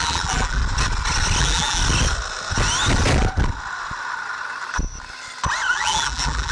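Radio-controlled off-road car heard from a camera on its own chassis: motor and drivetrain whine rising and falling with the throttle, over knocks and rattles as the car runs across the track. The sound drops back for a second or so past the middle, then picks up again.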